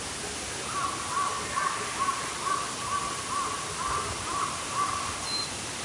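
A crow calling in a quick run of short, repeated caws lasting about four seconds, over a low steady background hiss.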